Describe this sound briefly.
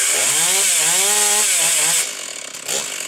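Stihl 046 Magnum chainsaw's two-stroke engine running steadily at high speed.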